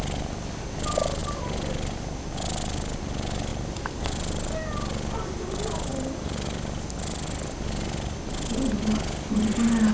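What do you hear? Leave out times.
Long-haired domestic cat purring steadily while being stroked, the purr rising and falling softly with each breath.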